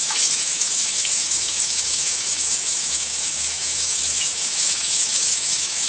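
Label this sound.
frying fish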